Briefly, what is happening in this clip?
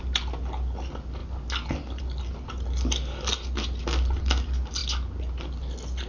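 Close-miked chewing and biting of grilled seafood and corn in a spicy gravy.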